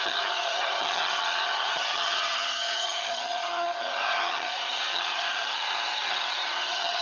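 Electric sheep-shearing handpiece running steadily, its comb and cutter buzzing as they cut through thick, matted wool.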